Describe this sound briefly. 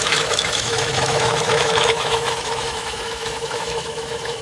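Small gas-fired live-steam garden railway locomotive, a Regner Konrad on 32 mm gauge track, chuffing and clattering with its train of skip wagons as it runs past.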